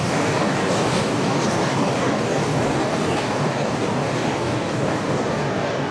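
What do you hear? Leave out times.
Steam excursion train's passenger cars crossing a steel truss bridge.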